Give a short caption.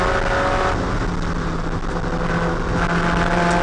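Spec Miata's 1.8-litre four-cylinder engine running hard under racing load, its pitch climbing as it accelerates.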